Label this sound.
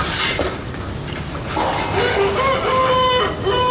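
rooster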